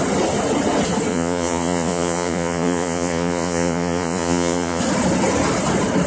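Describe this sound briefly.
Multicrop paddy thresher running under load: a steady, dense mechanical clatter and hum from its threshing drum, shaking sieve and fans.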